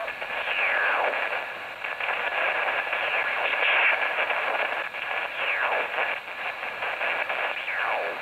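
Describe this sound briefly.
TEN-TEC SP-325 shortwave receiver being tuned up across the 20-metre amateur band in USB mode. It gives a narrow, hissy band noise, and several garbled sideband signals and whistles slide down in pitch as the dial sweeps past each one.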